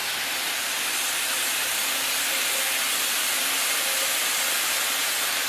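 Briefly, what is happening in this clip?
Model trains running on layout track.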